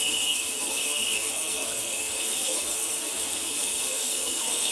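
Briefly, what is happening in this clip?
Helicopter on the ground with its main rotor turning, running steadily before lift-off: an even rushing hiss with a wavering high whine from the engine.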